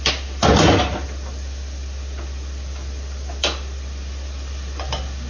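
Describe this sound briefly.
Cooking utensils knocking and scraping against a coated cooking pot while stirring: scattered clicks and knocks.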